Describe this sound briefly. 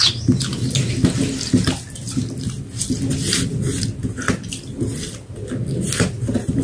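Fingers mixing and squeezing pakhala, rice soaked in water, in a steel bowl: scattered small wet clicks and splashes, over a low background hum.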